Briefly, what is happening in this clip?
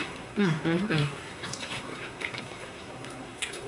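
Chewing and biting of corn on the cob coated in crushed Flamin' Hot Cheetos: scattered crunches, wet mouth clicks and smacks.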